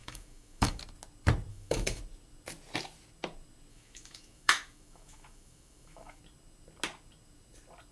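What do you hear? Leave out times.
Thin plastic water bottle handled and drunk from.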